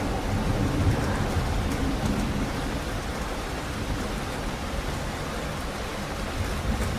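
Steady rain falling, with a continuous low rumble of thunder underneath.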